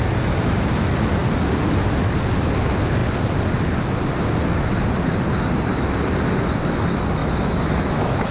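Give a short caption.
Toyota MR2 Mk2 driving at speed down a mountain road: a steady rush of wind and road noise on the externally mounted camera, with no clear engine note standing out.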